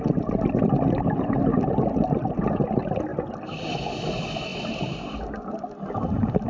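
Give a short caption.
Scuba diver breathing through a regulator underwater.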